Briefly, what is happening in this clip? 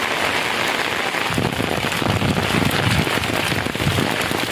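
Heavy rain falling steadily, hissing on the ground and vegetation.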